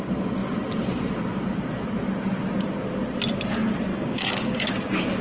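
A steady low hum of running machinery, with a few light metallic clicks and knocks past the middle, the loudest a short cluster about four and a half seconds in, as a pump's bearing housing is turned by hand.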